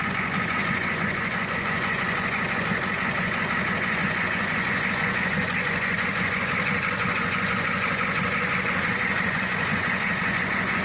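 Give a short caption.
6.9-litre V8 diesel engine running at a steady idle, just after its first start after sitting for a long time.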